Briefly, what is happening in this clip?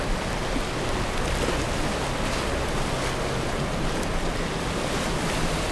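Rough inlet waves breaking and churning, with wind on the microphone and the drone of boat outboard motors.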